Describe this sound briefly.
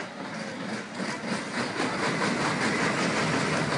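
A small steel family roller coaster train rolling and rattling along its track.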